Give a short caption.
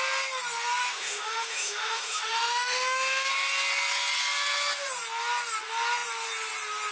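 Rotary tool with a small sanding drum running and sanding a wooden knife handle: a steady whine that dips and rises in pitch as the drum bears on the wood, with a rasping hiss of sanding.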